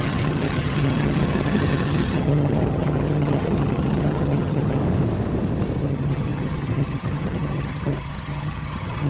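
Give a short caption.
Motorcycle engine running on an uphill ride, with heavy wind buffeting the microphone.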